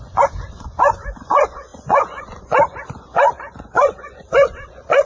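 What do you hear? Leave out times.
A year-old female Belgian Malinois barking on command in a bark exercise.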